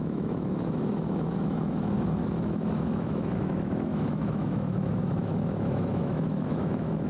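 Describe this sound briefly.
Steady running noise of a group of motorcycles and scooters riding together on the road, heard from one of the moving bikes.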